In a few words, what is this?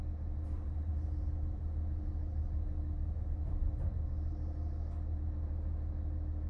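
diesel railcar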